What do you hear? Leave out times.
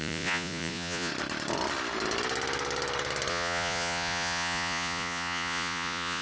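String trimmer running.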